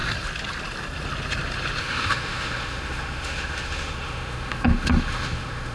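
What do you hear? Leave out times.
Sea water sloshing and splashing against a camera held at the surface.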